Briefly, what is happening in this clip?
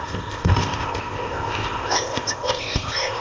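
Dull thumps of a volleyball being struck by hand, three in all.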